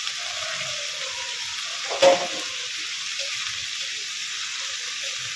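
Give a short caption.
Sliced taro corms frying in oil in an aluminium wok: a steady soft sizzle.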